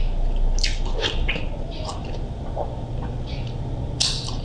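Close-up wet mouth sounds of a person eating ripe mango flesh: soft bites, sucking and lip smacks, with a louder wet smack about four seconds in.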